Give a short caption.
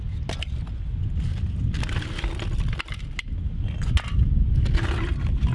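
Broken concrete block chunks clacking and scraping as they are moved by hand through a rubble pile, with old beer cans clinking among them in irregular knocks and clinks. A steady low rumble runs underneath.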